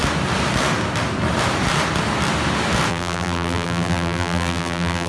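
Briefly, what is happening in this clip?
Motorcycle engine revved hard at close range, a loud, harsh, distorted noise that holds steady throughout.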